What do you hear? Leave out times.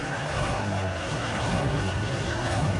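Pulling tractor's engine running steadily at low speed as the tractor rolls slowly forward on its first test drive.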